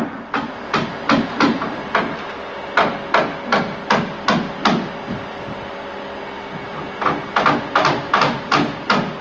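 Hammer driving nails: three runs of steady blows, about two or three a second, with short pauses between.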